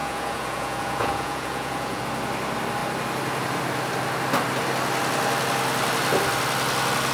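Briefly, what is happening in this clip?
Mercedes-Benz W116 280S's carburetted twin-cam straight-six idling steadily, growing louder as the bonnet is opened.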